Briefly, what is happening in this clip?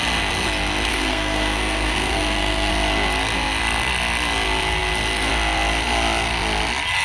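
Cordless oscillating multi-tool (INGCO CMLI2001, 20 V) running as its blade cuts through the hard husk of a durian, its pitch wavering as the blade bites.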